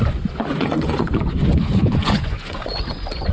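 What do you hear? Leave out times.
A wet gillnet being hauled over a small boat's gunwale and fish being picked from the mesh: irregular knocks, clicks and rustles. Water slaps the hull, with wind on the microphone.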